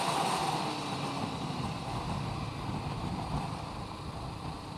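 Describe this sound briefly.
Motorcycle being ridden, heard from a chest-mounted camera on the rider.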